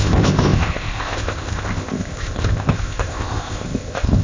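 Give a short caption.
Mountain bike riding downhill on a dirt trail: wind buffeting the microphone and tyres rumbling over the ground, with the bike rattling and clicking sharply over roots and bumps.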